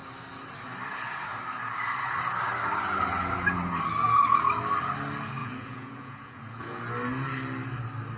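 Race car engine heard from inside the cabin, revving and easing off, with tyres skidding and scrubbing on the track. The sound is loudest about halfway through.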